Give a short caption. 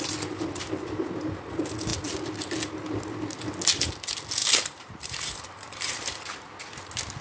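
Dry onion skins crackling and rustling as onions are peeled by hand with a knife, the blade scraping the skins.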